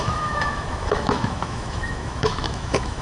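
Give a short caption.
A basketball bouncing on a hard outdoor court.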